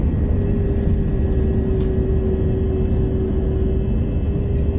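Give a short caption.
Jet airliner engines at takeoff thrust, heard from inside the cabin: a loud, steady rumble as the plane rolls down the runway and lifts off.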